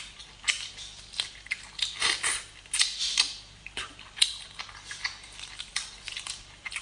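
Close-miked cooked shrimp being peeled by hand, shells cracking and tearing off, along with biting and chewing of the shrimp meat. It is a run of short, irregular crackles and clicks.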